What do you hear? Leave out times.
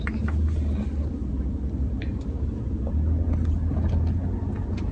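Steady low road and engine rumble of a moving car, heard from inside the cabin.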